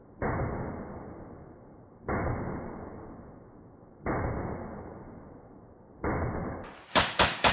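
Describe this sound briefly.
Smith & Wesson M&P15 AR-15-style rifle shots played in slow motion.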